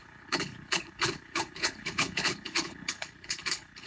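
A quick, irregular run of light taps or clicks, about five a second, starting about half a second in and stopping near the end.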